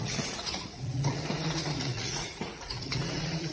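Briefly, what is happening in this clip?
Automatic cartoning machine running: continuous mechanical clatter of its conveyor and cartoning mechanism.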